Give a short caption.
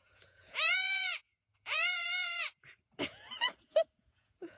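A young goat kid bleating.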